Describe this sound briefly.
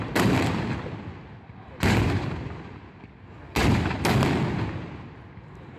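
Old black-powder guns fired in turn by a line of shooters: about eight loud shots at irregular spacing, each trailing off in a long echo.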